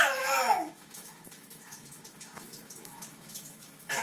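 A baby's loud, high squeal that slides down in pitch over about a second, followed by a faint steady hiss, and a second short vocal sound near the end.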